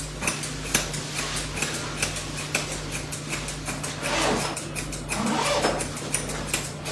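Grooming shears snipping lightly through a puppy's head hair, a quiet series of small quick clicks.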